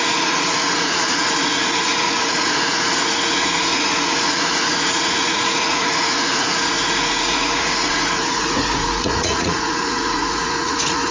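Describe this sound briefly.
A small electric blower running with a steady hiss and faint hum.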